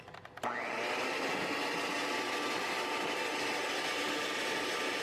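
Electric hand mixer switched on about half a second in, its motor running steadily as the beaters whip egg whites with powdered erythritol.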